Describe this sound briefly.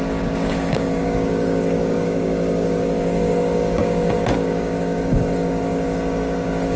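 Rust-remover liquid (Evapo-Rust) poured from a jug into a plastic tub over a submerged bayonet, over a steady hum, with a few brief clicks.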